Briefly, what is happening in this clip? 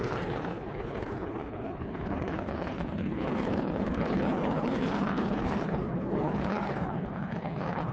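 JASDF F-15DJ Eagle's twin turbofans running on afterburner through a takeoff and climb, a very loud roar.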